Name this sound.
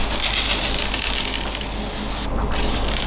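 glass shards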